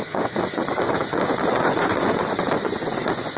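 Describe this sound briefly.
Small boat's outboard motor running steadily, mixed with water rushing past the hull.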